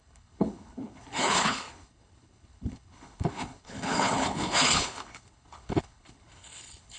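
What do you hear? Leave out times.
Hand plane shaving a hardwood banjo neck blank: three long pushing strokes, each a rasping hiss of the blade cutting wood, with a few light knocks between strokes and only faint handling sounds afterwards.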